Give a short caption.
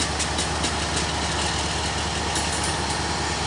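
Steady low rumble of a diesel freight locomotive running.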